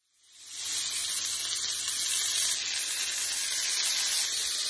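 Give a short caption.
Beef sizzling as it sears on a hot cooking surface.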